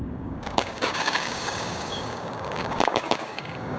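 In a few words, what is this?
air rifle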